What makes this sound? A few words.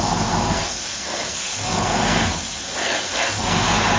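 airbrush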